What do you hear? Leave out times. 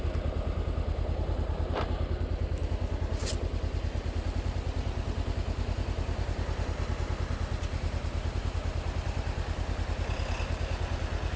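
A 2013 Honda CB500X's 471 cc parallel-twin engine idling steadily at a standstill.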